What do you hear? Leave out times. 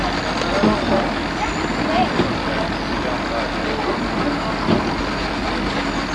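Several people talking indistinctly over steady outdoor background noise.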